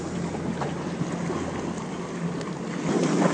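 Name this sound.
boat engine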